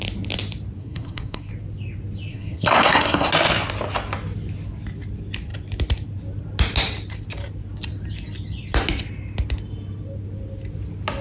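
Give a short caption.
Stationery and its plastic packaging being handled.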